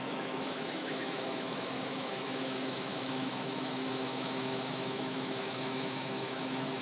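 A spray gun starts hissing suddenly about half a second in and keeps spraying clear coat steadily onto a carbon paddleboard. Under it runs the steady hum of a ventilation fan.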